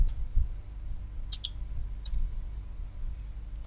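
A few scattered sharp clicks from a computer keyboard and mouse while code is typed and autocomplete items are picked, over a low steady hum.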